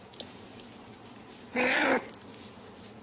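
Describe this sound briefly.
Young border collie puppies.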